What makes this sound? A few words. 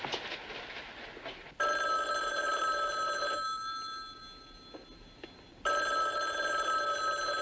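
telephone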